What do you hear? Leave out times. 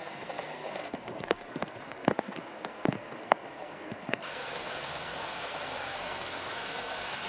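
Heavy rain falling, a steady hiss.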